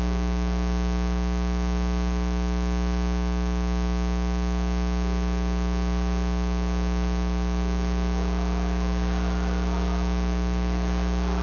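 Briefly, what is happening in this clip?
Loud, steady electrical mains hum and buzz with many overtones, unchanging throughout, the kind a sound system or recording feed picks up.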